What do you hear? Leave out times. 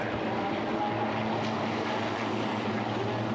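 Racing trucks' big turbodiesel engines running hard as they pass, a loud steady drone whose pitch wavers up and down.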